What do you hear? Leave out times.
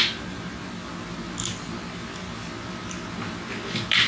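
Computer mouse clicks: a few sharp single clicks spread out.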